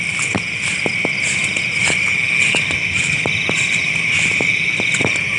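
Night chorus of crickets or similar insects: a steady high-pitched trill, with a dozen or so sharp clicks scattered through it.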